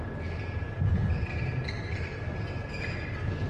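Badminton court shoes squeaking on the court mat: a series of short, high squeaks as players shift their feet between points, with one soft thump about a second in. A faint steady high whine runs underneath.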